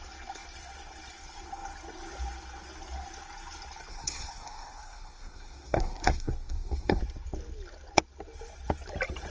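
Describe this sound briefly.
Pool water heard through an underwater camera's microphone: a low rumble with scattered clicks and bubbling.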